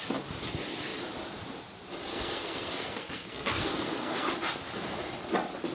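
Rustling of clothing and the padded treatment table, with a few soft knocks, as a patient's leg is lifted and stretched backwards while she lies face down. The rustling is loudest about halfway through.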